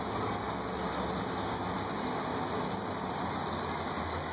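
Monster truck engine running steadily as the truck drives slowly, under a loud, even din of arena noise.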